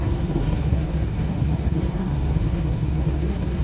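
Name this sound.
diesel railcar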